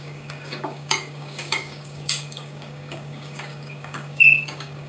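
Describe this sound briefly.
Scattered clinks and taps of cutlery against china plates and soup bowls during a meal, about half a dozen in all.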